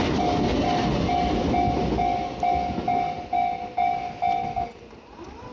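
A level-crossing warning bell dinging about twice a second over the rumble of a Tobu Railway train running past, the train noise fading away. The bell stops about four and a half seconds in as the crossing clears.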